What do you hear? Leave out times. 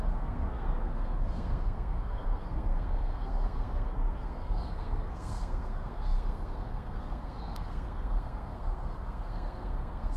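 Outdoor city ambience: a steady low rumble of distant traffic.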